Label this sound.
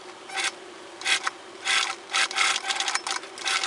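sewing machine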